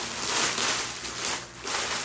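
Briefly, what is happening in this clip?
Thin plastic packaging bag crinkling and rustling in irregular bursts as a pillowcase is handled and unwrapped from it.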